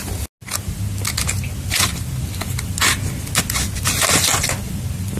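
Foil lid being peeled off a Kinder Joy egg: faint crinkling and tearing in short, scattered bursts, the sharpest about one and a half seconds in and a quick cluster near the end.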